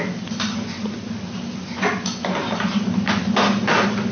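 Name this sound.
plastic toy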